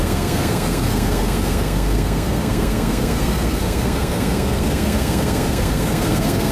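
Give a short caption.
Heavy rain beating on a car's windshield and roof, heard from inside the car as a steady, loud hiss.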